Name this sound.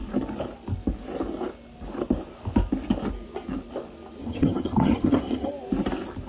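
mixing bowl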